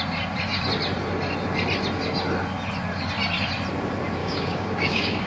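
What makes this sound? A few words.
bird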